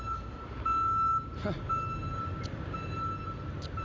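Vehicle reversing alarm beeping, one steady high-pitched beep repeated in regular pulses, over a low rumble of traffic.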